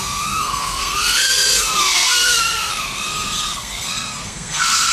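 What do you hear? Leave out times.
FPV racing quadcopter's motors and propellers whining as it flies the gate course, the pitch sweeping up and down with each throttle change and turn, in repeated swells.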